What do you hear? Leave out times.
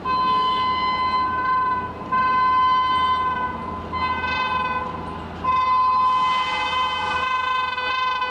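An approaching express train's horn sounds in a long series of short blasts.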